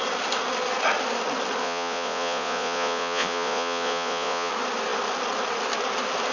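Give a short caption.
Honeybees buzzing steadily around an opened hive during an inspection, with a couple of light knocks from the frames being handled.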